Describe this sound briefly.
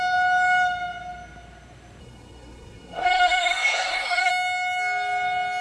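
Santragachi–Jabalpur Humsafar Express sounding two long horn blasts as it approaches.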